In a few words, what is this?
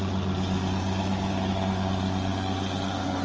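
truck engine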